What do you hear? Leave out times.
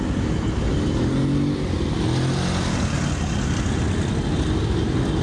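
ATV engine running while being ridden, its pitch rising and falling with the throttle.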